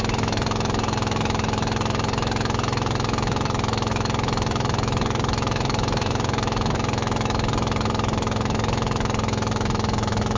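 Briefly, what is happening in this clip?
Long-tail boat engine running steadily at cruising speed, an even low drone with the rush of water and wind over it.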